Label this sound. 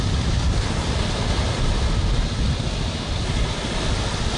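ocean waves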